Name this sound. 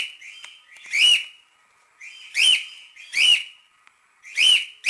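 cockatiel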